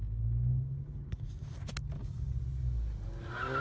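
Steady low rumble of a car's engine and road noise, heard from inside the cabin. There are a couple of sharp clicks around the middle and a short, high pitched whine near the end.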